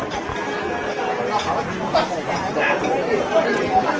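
Restaurant dining-room chatter: many diners' voices overlapping into a steady hubbub, with no single voice clear.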